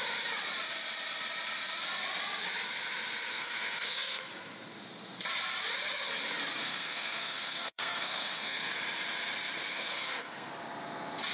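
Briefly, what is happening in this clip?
Plasma cutter's arc hissing loudly as it burns holes in a metal tube.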